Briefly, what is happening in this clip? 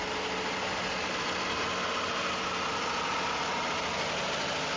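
Union Pacific tie train approaching and rolling slowly past.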